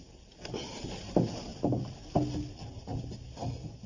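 Mini tubing cutter being turned around a copper water pipe: a series of faint, irregular clicks and scrapes, roughly two a second.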